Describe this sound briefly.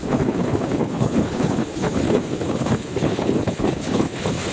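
Wind buffeting the microphone of a camera held out of a moving steam-hauled train, over the steady rumble of the train running along the track.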